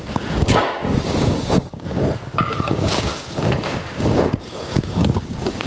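Lifting strap being dragged out from around the cast-iron body of a cane mill, rubbing and swishing against the iron in short pulls, with a sharp knock about half a second in.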